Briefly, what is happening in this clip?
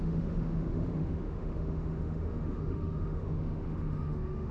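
Steady low drone of a large car carrier ship's engines.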